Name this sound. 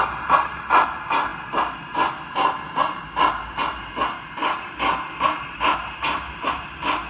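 model locomotive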